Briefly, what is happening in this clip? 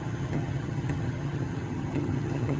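A few light metallic clicks as a 15-shot .22 Magnum revolver is handled with its cylinder swung open, over a steady low hum.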